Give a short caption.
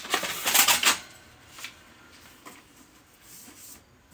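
Cardboard shipping box being opened out and handled.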